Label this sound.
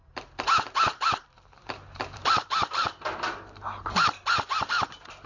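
airsoft gun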